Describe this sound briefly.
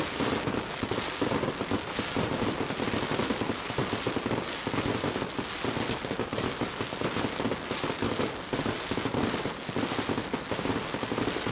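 Aerial fireworks barrage: shells and rising comets bursting overhead in rapid, densely overlapping bangs with no letup.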